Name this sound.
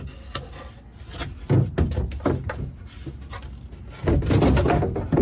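drill and wood knocks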